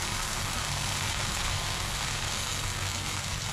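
Medu vadas (urad dal batter fritters) deep-frying in hot oil in a kadai: a steady, even sizzle of bubbling oil.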